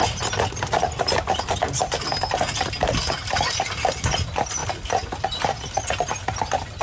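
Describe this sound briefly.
Steady clip-clop of a pair of carriage horses' shod hooves walking on a packed dirt trail, a continuous run of quick, overlapping hoofbeats.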